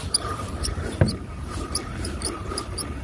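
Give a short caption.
Spinning reel being cranked to wind in line.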